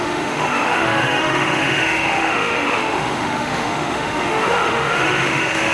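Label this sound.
milling machine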